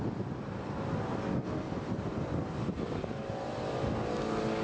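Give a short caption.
Street traffic, with car engines running close by: a steady low hum of motors and road noise.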